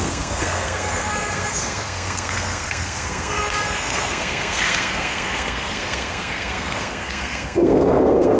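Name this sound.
city ambience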